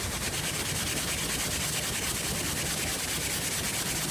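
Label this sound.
cloth rubbing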